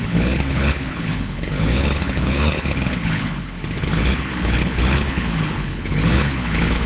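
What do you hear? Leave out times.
Single-cylinder two-stroke JLO engine of a vintage AMF Ski Daddler snowmobile running under load as the sled is ridden, its pitch rising and falling again and again as the throttle is opened and backed off.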